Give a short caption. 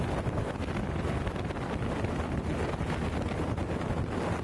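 Steady wind roar buffeting the microphone over the running Kawasaki ZRX1200S inline-four engine, as heard while riding at a constant speed.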